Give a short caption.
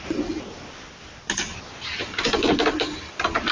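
Computer keyboard typing.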